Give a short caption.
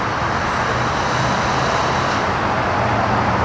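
Steady outdoor background noise: a constant hum and hiss of distant traffic with no distinct events.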